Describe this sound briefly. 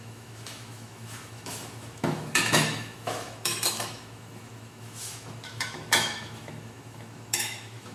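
Metal pots and utensils clattering and clinking.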